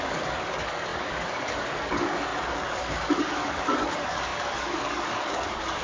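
O gauge model freight train cars rolling past on the track: a steady clattering hiss of metal wheels on rails, with a few brief louder clicks.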